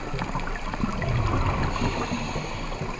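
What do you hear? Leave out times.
Muffled underwater sound picked up through a camera housing.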